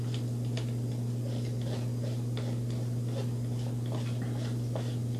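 Hand hex driver turning a screw into the plastic link mount of an RC crawler's chassis, with no nut behind it: faint, irregular small clicks and scrapes as the screw threads into the plastic. A steady low hum runs underneath.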